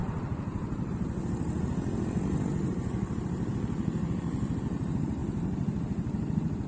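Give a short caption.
A motorcycle engine running steadily close to the microphone, a dense low rumble of firing pulses that starts suddenly and holds an even level.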